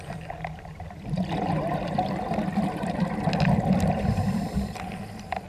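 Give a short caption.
Open-circuit scuba breathing heard underwater.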